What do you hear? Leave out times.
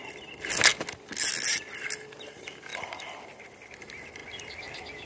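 Spinning reel being cranked, a mechanical ratcheting whir of its gears.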